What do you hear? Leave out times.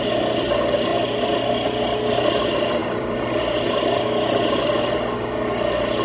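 Wood lathe running while a parting tool cuts into the spinning wooden duck-call blank: a continuous scraping cut over the lathe's steady low hum, as the tool is worked up and down to bring the piece down in diameter.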